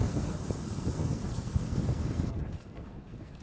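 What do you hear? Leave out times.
Whirring of a wind-powered car's ducted turbine rotor and drivetrain as it is pushed off and gets rolling, with a faint gliding whine.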